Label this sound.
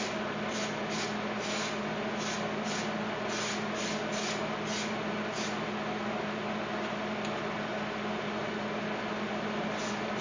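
angle grinder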